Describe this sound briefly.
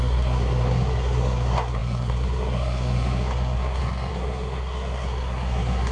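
Takeuchi TB235 mini excavator's diesel engine running steadily under working load with a steady whine over the engine note, as the machine tracks and digs through brush, with scattered cracks of breaking wood and brush.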